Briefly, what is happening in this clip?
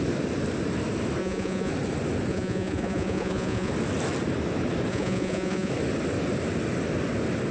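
Steady, loud roar of ocean surf breaking on a sandy beach, with a couple of faint clicks.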